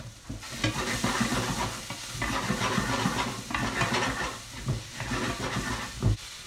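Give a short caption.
Chow mein noodles stir-frying in a wok, sizzling as they are tossed and stirred, with sharp knocks and clacks of a utensil against the pan.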